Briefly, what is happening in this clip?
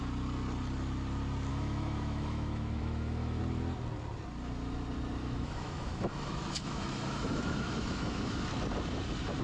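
Motorcycle engine running under way, heard from on the bike, its note rising and falling a few times with the throttle.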